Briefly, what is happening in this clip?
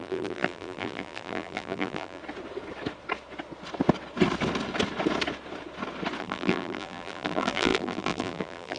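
Painted motorcycle bodywork panels and fuel tank being hand-polished with a cloth: scuffing of cloth on the paint, with irregular light knocks as the parts are picked up, turned and set down on a bed.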